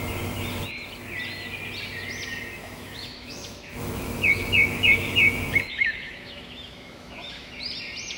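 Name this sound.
bird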